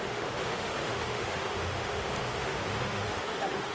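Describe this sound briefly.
Steady hiss of heavy rain and running water on a flooded street.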